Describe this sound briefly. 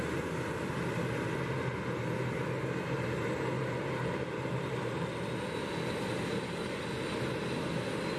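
Bombardier Dash 8 Q400's Pratt & Whitney PW150 turboprop engine starting.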